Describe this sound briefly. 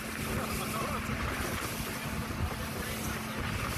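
Engine of a rigid inflatable boat running with a steady hum, under a low rumble of wind buffeting the microphone and water rushing past the hull.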